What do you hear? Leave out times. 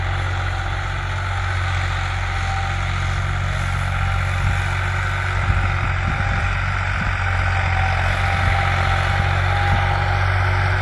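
Massey Ferguson 260 tractor's four-cylinder diesel engine running steadily under load while pulling an eleven-tine cultivator, getting louder as the tractor comes closer.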